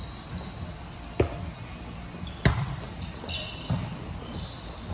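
Three sharp thuds a little over a second apart, with short high squeaks in the second half.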